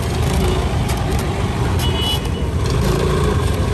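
Busy street traffic noise: motor scooters and other vehicles running in a steady low rumble.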